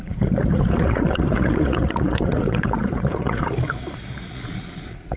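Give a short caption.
Scuba diver breathing through a regulator underwater.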